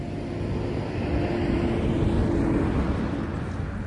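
A road vehicle passing by: a rising and falling rush of engine and tyre noise, loudest about two and a half seconds in.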